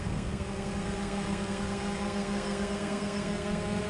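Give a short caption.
DJI Phantom quadcopter's electric motors and propellers, heard close up from the camera on the drone: a steady multi-toned whine whose pitch drifts slightly up and down as the drone manoeuvres.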